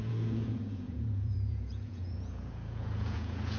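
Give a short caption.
Chevy S10 pickup's 4.3 Vortec V6 running with no muffler, a loud, deep exhaust whose pitch and loudness rise and fall as the truck drives in.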